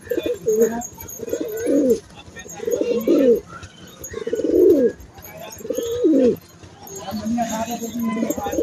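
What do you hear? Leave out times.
Domestic pigeons cooing.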